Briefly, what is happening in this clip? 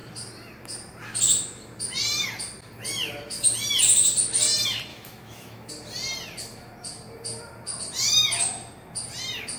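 Young kitten mewing over and over.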